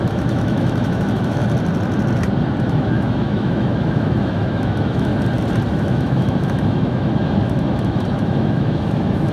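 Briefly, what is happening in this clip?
Steady running noise of a Tokaido Shinkansen train travelling at speed, heard inside the passenger cabin, with a few faint ticks.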